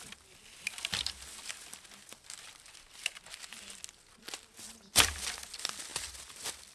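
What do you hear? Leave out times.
Dry dead wood cracking and crackling as a dead sapling is pushed over and worked by hand, with rustling in dry forest litter.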